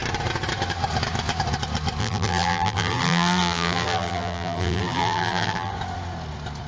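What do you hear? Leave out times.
Golf cart fitted with a snowmobile engine, running and revving as it is driven: the engine pitch climbs and drops several times.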